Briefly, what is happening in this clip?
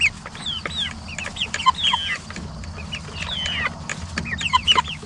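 A flock of Cornish Cross broiler chickens calling continuously: many short, high, falling peeps mixed with clucks.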